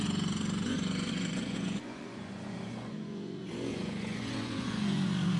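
Small dirt bike's engine running and revving as it is ridden, its pitch rising and falling with the throttle. It drops in level about two seconds in, then grows louder again near the end.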